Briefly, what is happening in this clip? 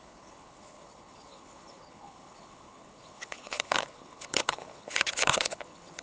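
Camera handling noise from a handheld camera being turned.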